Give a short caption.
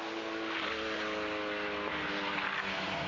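Engines of several Porsche sports cars lapping a race circuit. The overlapping engine notes rise and fall continuously as the cars accelerate, lift off and pass.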